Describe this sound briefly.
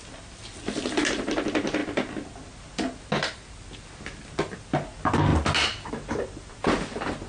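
A cup of small debris bits poured out onto carpet: a sharp first spill.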